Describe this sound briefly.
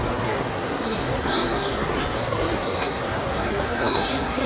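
Riverside outdoor ambience: small birds give short, high chirps again and again over a steady hiss, with a steady high insect buzz beneath.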